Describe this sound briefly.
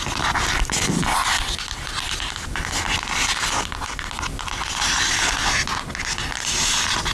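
Long acrylic fingernails scratching and tapping over the cover of an eyeshadow palette, close to the microphone: a continuous run of tiny crackly clicks and scratches.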